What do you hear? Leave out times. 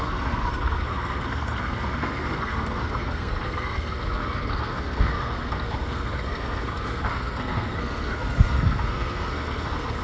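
Steady trickling and splashing of water circulating in a 200-gallon outdoor aquarium pond, with occasional low thumps.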